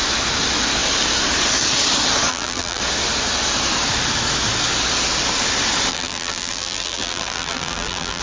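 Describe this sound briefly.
Car driving through standing water on a flooded motorway in heavy rain, heard from inside the cabin: a steady rush of tyre and road noise.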